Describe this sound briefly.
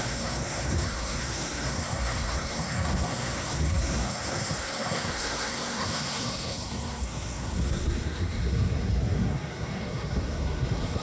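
A pressure-washing rig's engine running steadily under the hiss of high-pressure water from a rotary surface cleaner on concrete. The balance of engine and spray changes abruptly a few times.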